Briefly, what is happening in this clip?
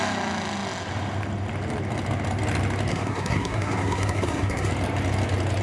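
Hot rod pulling tractor's V8 engine working under load against the weight-transfer sled.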